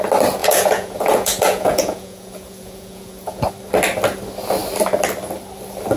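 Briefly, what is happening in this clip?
A cat biting and pawing at a thin clear plastic clamshell container, the plastic crackling and clicking in two spells of rapid scratchy clicks.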